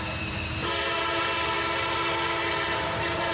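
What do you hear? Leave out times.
Nathan Airchime K5LA five-chime horn on a Norfolk Southern SD70ACC diesel locomotive sounding in long blasts as the train approaches, over the rumble of the diesel engines.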